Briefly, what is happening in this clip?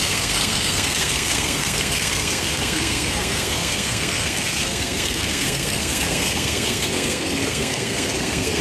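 Rows of small ground-level fountain jets splashing onto stone paving, making a steady hiss of falling water.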